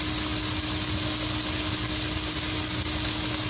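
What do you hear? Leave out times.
Sliced onions, garlic and green chilies frying in hot oil in a nonstick frying pan: a steady sizzle as the onions are fried down toward golden brown.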